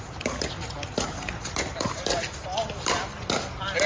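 Pickleball paddles hitting a hard plastic pickleball in rally play: a run of sharp, irregularly spaced pops, several coming close together.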